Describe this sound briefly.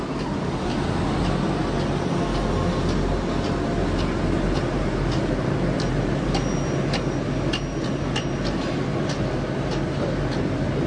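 GWR Class 800 bi-mode train standing at the platform.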